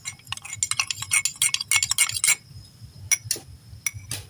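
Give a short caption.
Metal spoon clinking against a small drinking glass while a liquid is stirred.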